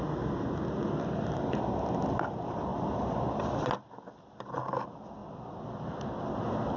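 Steady outdoor background hiss of wind and distant city noise, broken by a few sharp clicks and a crackling scrape from the phone being handled. Just after the loudest click the background cuts out for about half a second, then fades back in.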